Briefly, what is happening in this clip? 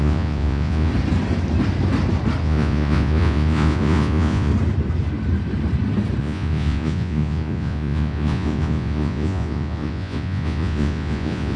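Freight train of boxcars and covered hopper cars rolling past close by: a steady rumble of steel wheels on the rails, with repeated clicks as the wheels pass, swelling and easing slightly as the cars go by.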